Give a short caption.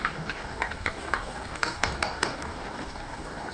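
Thick coconut-cream sauce of a pineapple chicken stew simmering in a pan, bubbling with many small pops, stirred now and then with a spatula. The sauce has reduced until thick, with oil beginning to separate out.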